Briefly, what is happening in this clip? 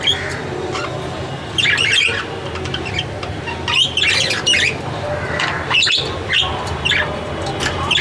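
Budgerigars chirping and chattering in short high calls throughout.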